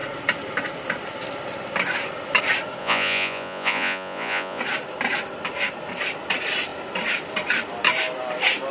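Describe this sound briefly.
A metal spatula scraping and clanking against a large aluminium wok as fried rice is stirred and tossed, over a steady frying sizzle.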